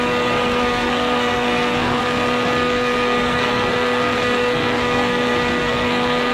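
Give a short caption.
Model airplane's motor and propeller running steadily, very loud and close to an onboard camera: a constant droning tone.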